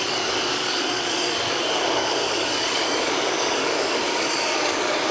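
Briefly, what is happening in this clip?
New York City subway R142A train pulling into a station and braking, its running noise growing louder.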